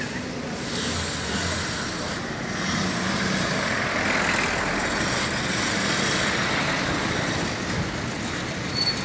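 Street traffic noise from passing road vehicles, swelling from about two and a half seconds in and easing off near the end.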